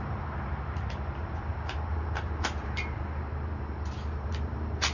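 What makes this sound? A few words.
rifle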